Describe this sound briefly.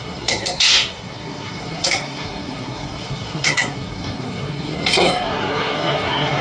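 A few sharp metal-on-metal clanks as a workpiece is set in a metal lathe's four-jaw chuck.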